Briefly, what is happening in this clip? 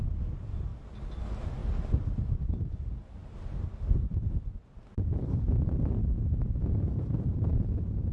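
Strong wind buffeting the microphone on the deck of a moving harbour tour boat, over the rush of water from the boat's wake.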